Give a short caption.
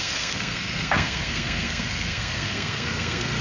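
Wild arum leaves and small shrimp sizzling as they fry in a metal wok, a steady hiss.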